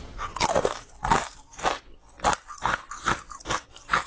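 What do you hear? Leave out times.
Close-miked crunching and chewing of soft, snowy ice, a run of irregular crisp crackles bite after bite.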